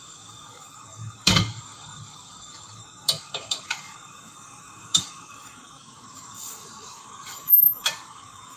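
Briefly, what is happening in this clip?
Stainless steel wok on the stove with olive oil heating in it: a dozen or so scattered sharp clicks and taps over a steady faint hum.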